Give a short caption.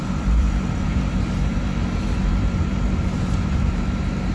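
A steady low mechanical hum with a faint steady high tone above it.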